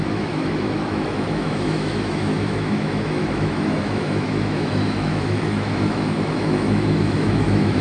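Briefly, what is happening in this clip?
A De Havilland Canada Dash 8-300's two Pratt & Whitney Canada PW123 turboprops and propellers running at taxi power. The drone is steady, with a stack of low tones, and grows a little louder as the aircraft taxis closer.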